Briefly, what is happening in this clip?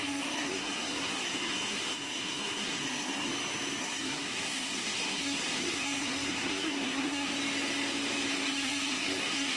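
Double-movement (3D) conical drum powder mixer running.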